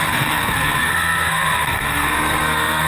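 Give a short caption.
KTM Super Duke V-twin race bike engine at racing speed, revving up through the gears with sharp pitch drops at the shifts, and falling away when slowing for corners.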